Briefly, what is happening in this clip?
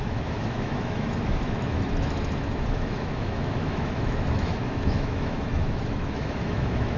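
City bus driving in service, heard from inside: a steady engine and road drone with a constant low hum and a few faint rattles.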